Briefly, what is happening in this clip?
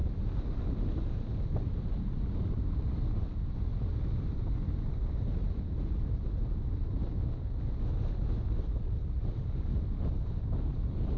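Wind buffeting the microphone over the low rumble of a moving car, with no speech.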